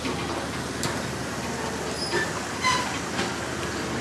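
Meat sizzling steadily on a smoky barbecue grill, with scattered clicks of metal tongs on the grate and a brief high-pitched sound a little over two and a half seconds in.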